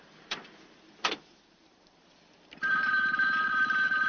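Telephone ringing: a loud, steady two-tone ring with a rattle under it, starting near the end. It is preceded by two brief knocks in the first half.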